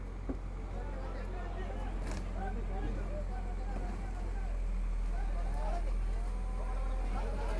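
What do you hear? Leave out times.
Backhoe loader's diesel engine running as a steady low drone while it lifts a car on ropes.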